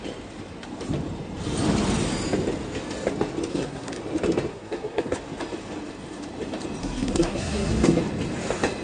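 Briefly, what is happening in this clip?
Coaches of a train rolling past close by: steady rumble and clickety-clack of the wheels over the rail joints.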